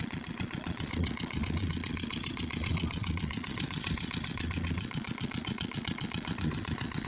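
An engine running with a fast, even firing beat, which comes in abruptly just after the start and keeps a steady pace.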